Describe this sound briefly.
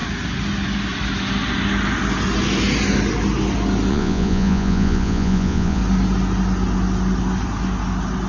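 Traffic on a wet road: a steady low engine hum.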